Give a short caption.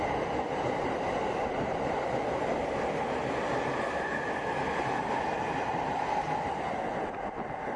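JR East 209 series electric train pulling out and accelerating past.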